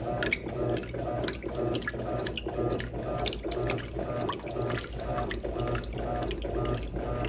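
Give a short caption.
Electrolux Turbo Economia 8.5 kg top-loading washing machine agitating its load in water: motor hum and water sloshing in an even, repeating back-and-forth rhythm, with small splashes and drips.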